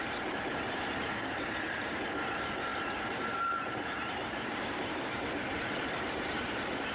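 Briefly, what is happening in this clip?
Tsukuba Express electric commuter train running at speed, heard from inside the car: a loud, steady rumble and rush with a high whine that dips slightly in pitch now and then.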